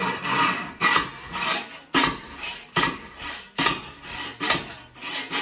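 Homemade slide hammer: its weight slid along a threaded M8 rod and slammed against its stop over and over, about two metal blows a second with a rasp of the weight sliding between them. It is pulling a rust-seized bearing out of a Regulmoto ZR250 swingarm on an expanding anchor bolt, and the bearing comes free near the end.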